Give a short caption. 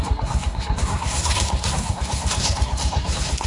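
A small engine running steadily at idle, a fast even pulse, with a few faint clicks over it.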